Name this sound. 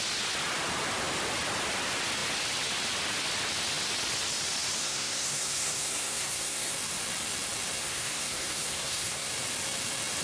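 noise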